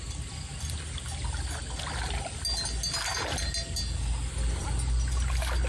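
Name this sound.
water splashing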